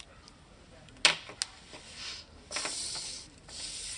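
Pen on a paper statement form, with a sharp tap about a second in, then a sheet of paper sliding and rustling across a table in a small room.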